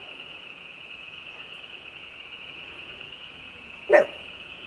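A dog barks once, short and sharp, about four seconds in, over a steady high-pitched background chorus.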